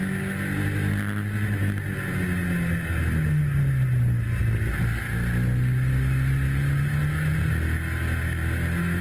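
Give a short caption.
A 2-litre saloon stockcar's engine heard loud from inside the cockpit while racing, its pitch climbing on each straight and dropping as the driver lifts for each corner.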